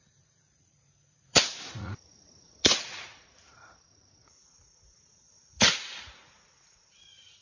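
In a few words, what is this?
rifle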